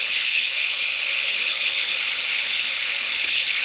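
Angle grinder running steadily with a metal rod held against its wheel, grinding the point of a home-made tent stake: an even, harsh grinding hiss over a faint steady motor tone.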